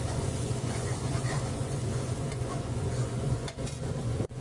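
Tomato paste and onion-ginger-garlic masala sizzling in hot mustard oil in a metal kadhai, stirred and scraped with a metal ladle as it is fried (bhuna). The sound drops out for an instant near the end.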